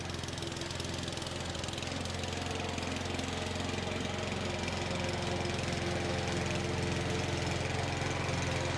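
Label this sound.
lawn mower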